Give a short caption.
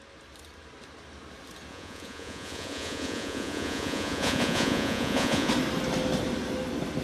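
Russian Railways train, a TEP70BS diesel locomotive with the ES1P Lastochka electric multiple unit, approaching and passing.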